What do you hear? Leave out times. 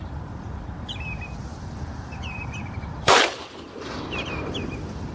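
Short, repeated bird calls.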